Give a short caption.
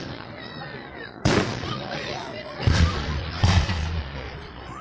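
Aerial firework shells bursting.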